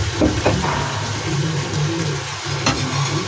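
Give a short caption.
Steady sizzle of a tomato-onion masala frying in a pan on a gas stove, with a few faint pops and ticks.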